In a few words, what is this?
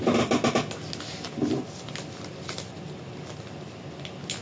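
parts bag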